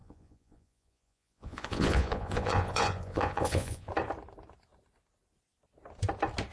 Opening and Closing of a Fridge with wiggling glass bottles